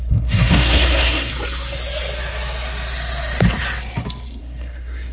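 Water from a kitchen tap running into a drinking glass, a steady hiss of about three and a half seconds that stops with a sharp knock about three and a half seconds in.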